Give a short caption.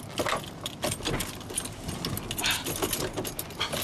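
Irregular metallic rattling, clicking and clanking of a Club steering-wheel lock being fumbled against a car's steering wheel.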